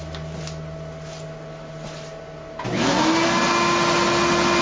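A Bridgeport milling machine runs with a steady hum. About three seconds in, a vacuum cleaner switches on: its motor whine rises quickly, then holds steady and loud over a rushing hiss of air.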